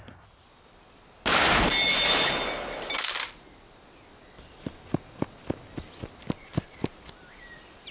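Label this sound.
rifle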